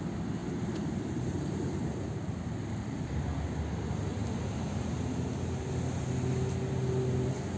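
Steady road traffic noise with a vehicle engine humming. Its tone stands out from about halfway through, grows a little louder, then drops back near the end.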